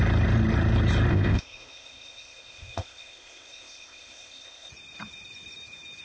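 A vehicle engine idling stops abruptly about a second in. It leaves steady high-pitched insect trilling, with a single sharp click a little later.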